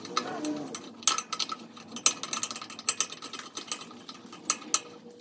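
Irregular small metallic clicks and scrapes of a screwdriver turning Phillips screws into a ceiling fan's metal canopy.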